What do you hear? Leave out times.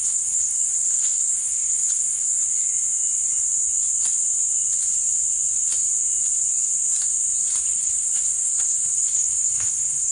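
Steady high-pitched drone of insects.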